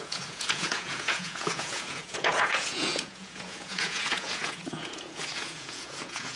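Paper scraps rustling and shuffling as hands rummage through a box of cut paper pieces, in short irregular bursts, the loudest about two seconds in.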